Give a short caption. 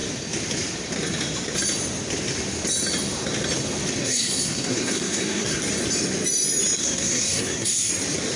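Freight train cars rolling steadily past, a loud rumble of steel wheels on rail with repeated knocks and clacks.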